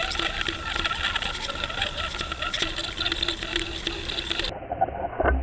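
Underwater camera audio: a steady rush of water with dense small ticks and patter as the camera moves through the water behind a lure. The sound turns duller about four and a half seconds in, and a sharp knock comes about half a second after that.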